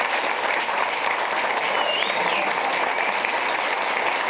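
Theatre audience applauding steadily, a dense spread of many hands clapping at once.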